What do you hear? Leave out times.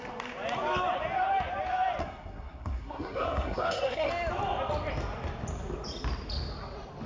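Basketball bouncing on a hardwood sports-hall floor during play, mixed with players' shouts and running steps, all echoing in the large hall.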